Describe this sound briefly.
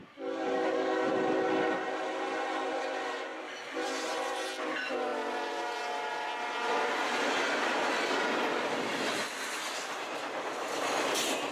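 Freight train passing close by.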